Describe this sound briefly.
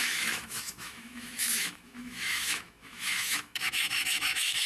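Abrasive paper rubbed by hand over the steel blade of a straight razor in quick, even back-and-forth strokes.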